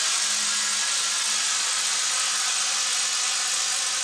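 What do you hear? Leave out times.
Compressed air rushing steadily through a coiled air hose into an exercise ball from a homemade compressor built on an old refrigerator compressor.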